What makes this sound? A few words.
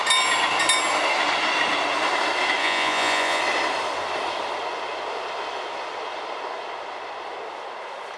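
train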